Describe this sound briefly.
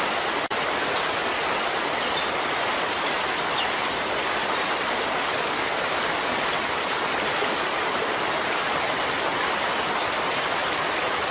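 Steady rush of flowing water, with faint, short high chirps scattered through it.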